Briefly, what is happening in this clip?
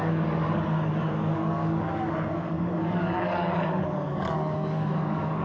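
Lightning Rods race cars lapping a short oval, their engines running hard with the pitch rising and falling as they brake and accelerate through the bends.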